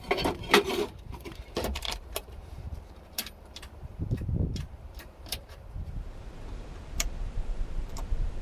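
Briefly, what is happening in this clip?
Repeated sharp metallic clicks and small rattles as the ignition key switch and controls of a derelict Hitachi UH123 excavator are worked, with no cranking from the starter, only clicking, which the owner puts down to too little battery current or bad wiring. Under the clicks runs a low rumble.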